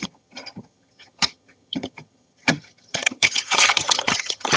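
Scattered light clicks of trading cards being handled and set down. From about three seconds in, a foil trading-card pack crinkles and tears as it is opened.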